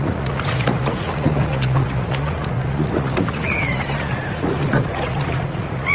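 Gondola gliding along the canal: water sloshing against the hull with small knocks from the oar, over a low steady engine hum that drops out now and then. Two short, high, falling calls, about three and a half and six seconds in.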